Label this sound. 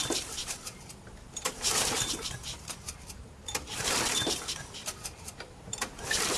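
lawn mower engine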